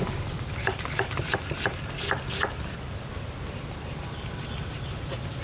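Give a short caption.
Cleaver chopping pumpkin.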